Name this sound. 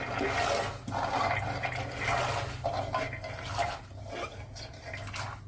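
water splashing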